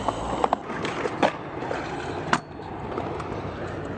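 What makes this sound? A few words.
scooter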